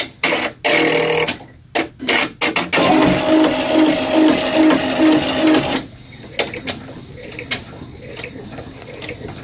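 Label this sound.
embroidery machine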